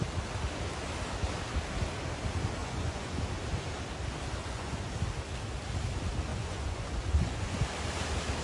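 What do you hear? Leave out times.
Sea surf washing against a rocky coastal cliff, a steady rushing noise, with wind gusting on the microphone as an uneven low rumble.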